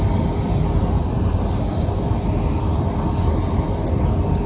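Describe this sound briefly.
Cabin noise inside an Airbus A320-214 in flight: a steady low rumble of airflow and its CFM56-5B engines, with a faint steady hum over it.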